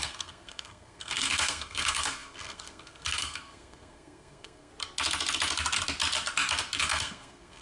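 Computer keyboard typing in several short bursts of keystrokes with pauses between, the longest and fastest run near the end.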